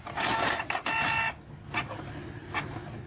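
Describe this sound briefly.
Canon iP2770 inkjet printer running a nozzle-check test print.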